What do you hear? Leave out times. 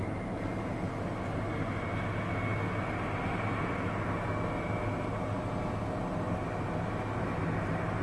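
Heavy mining water truck's diesel engine running with a steady low drone as the truck drives and sprays the haul road, with a faint high whine that wavers in pitch above it.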